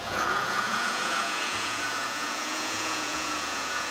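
Salente Mixi 2L cooking blender running on its grind program, its blade puréeing a hot sauce of cooked vegetables and cream. The motor starts right at the beginning and runs loud and steady.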